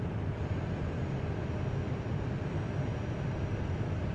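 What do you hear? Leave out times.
Steady low rumble and hiss inside an Airbus A319's cockpit as the jet taxis slowly with its engines at idle.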